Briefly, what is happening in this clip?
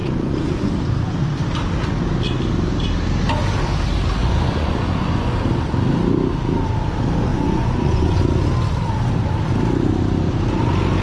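Motorcycle-with-sidecar tricycle riding through street traffic, heard from the rider's seat: the engine runs steadily under a dense low rumble of road and motion noise.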